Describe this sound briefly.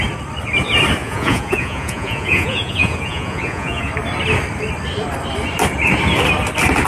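Birds chirping in the background.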